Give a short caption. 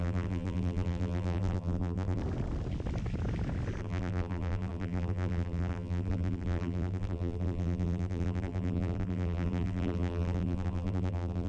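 Heavy, steady wind buffeting on the camera's microphone while riding a BMW R1200GS motorcycle at road speed, with the bike's boxer-twin engine running underneath.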